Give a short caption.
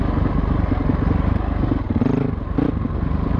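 Dirt bike engine running as the bike is ridden along a trail.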